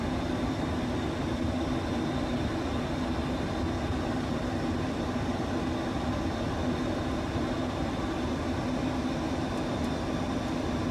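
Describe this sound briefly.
Steady flight-deck noise of a Boeing 737-800 in flight: the even rush of air around the cockpit with a low hum and a faint high whine from the ventilation and equipment fans.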